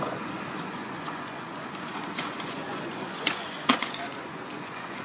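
Wooden skateboard decks being handled and knocked on pavement: a few sharp knocks, the loudest two close together about three and a half and four seconds in, over background voices.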